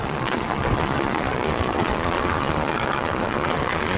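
Small 10.25-inch-gauge miniature railway carriages rolling along the track, heard from aboard. There is a steady rumble of the running train, with irregular sharp clicks and rattles of the wheels over the rail joints.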